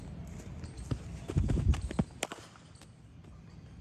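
A bowler's running footsteps thudding close by through the run-up and delivery stride, then, about two and a half seconds in, the sharp crack of a cricket bat striking the ball.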